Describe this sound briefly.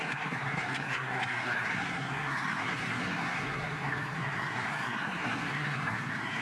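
Tanks driving past with their engines running and their tracks clattering.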